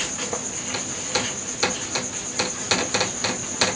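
Marker pen writing on a whiteboard: irregular short taps and scratches as the letters are written, coming faster in the second half.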